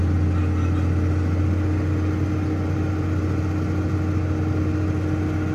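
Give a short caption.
Heavy diesel engine of a construction machine running steadily, a deep even drone.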